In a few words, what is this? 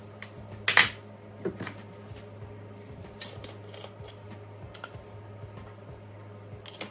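handling noise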